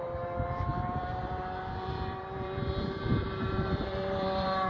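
Radio-controlled model airplane flying overhead, its motor and propeller giving a steady droning note that sags slowly in pitch and rises a little near the end.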